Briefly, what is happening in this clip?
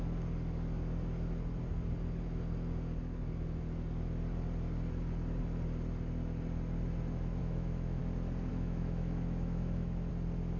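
Polaris Sportsman ATV engine running steadily under way.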